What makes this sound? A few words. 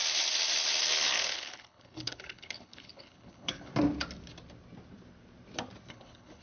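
electric ratchet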